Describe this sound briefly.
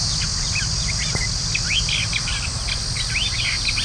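Wild birds chirping and calling in many short, quick notes throughout, over a steady high-pitched insect drone.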